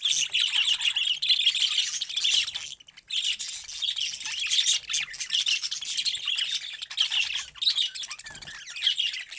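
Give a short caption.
A group of budgerigars chattering steadily: a dense, high-pitched mix of chirps, warbles and squawks.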